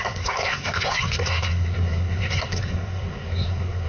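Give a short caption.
Hands splashing and squelching in shallow muddy water while groping for fish, in short irregular bursts.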